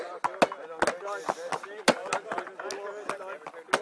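Hurleys striking balls and balls bouncing on tarmac during a hurling drill: a quick, irregular run of about fifteen sharp knocks, with voices in the background.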